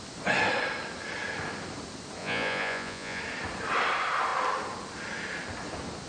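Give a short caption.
Heavy breathing of a man working hard at exercise.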